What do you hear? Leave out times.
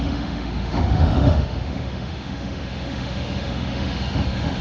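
Diesel engines of a crawler excavator and a backhoe loader running steadily.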